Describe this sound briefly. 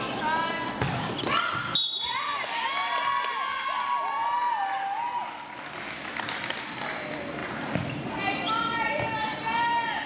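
Volleyball rally in a gym: several sharp slaps of the ball being served, passed and hit, amid near-continuous raised voices of players and spectators calling and cheering.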